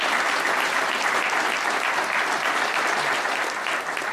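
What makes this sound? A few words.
audience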